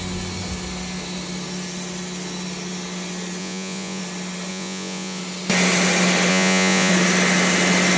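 Wood-Mizer LT70 band sawmill running with a steady hum. A little over halfway through it becomes abruptly louder and harsher.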